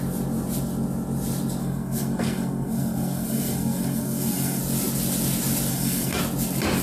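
A steady low hum of a running appliance, with two sharp knocks about half a second apart near the end.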